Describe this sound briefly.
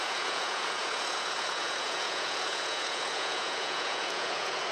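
Class 97/3 (ex-Class 37) diesel locomotive with an English Electric V12 engine powering past at close range.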